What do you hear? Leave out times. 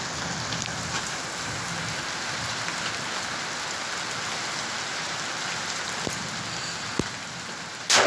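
Steady hiss like rain falling.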